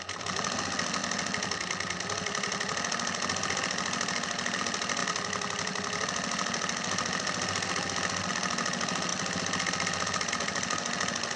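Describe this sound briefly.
Sewing machine stitching continuously at a steady fast pace, running a decorative line of stitches on the fabric.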